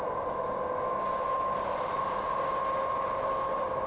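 Transperth A-series electric train heard from inside the carriage while running at speed: steady rumble with a constant whine. A faint high-pitched squeal joins about a second in.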